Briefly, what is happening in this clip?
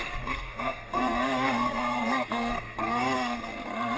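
Dirt bike engine being ridden hard, its pitch repeatedly climbing and dropping as the throttle is worked.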